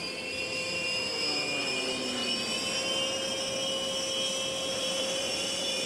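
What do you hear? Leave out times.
Sukhoi Su-30MKM fighter's jet engines whining on the ground.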